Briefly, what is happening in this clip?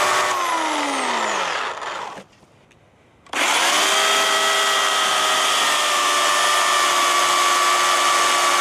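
Corded Oregon CS1500 self-sharpening electric chainsaw running with a steady high whine while cutting a log.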